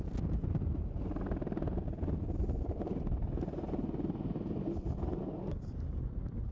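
Wind buffeting the microphone: a loud, uneven low rumble that thins a little about five and a half seconds in.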